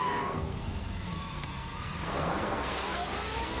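A car's tyres squealing and its engine running as it drives in fast and brakes, with a rising rush of tyre and engine noise in the last second and a half.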